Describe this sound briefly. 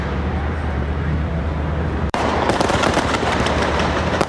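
Fireworks display in full swing: dense, continuous bangs and crackling from shells bursting one after another, with no let-up.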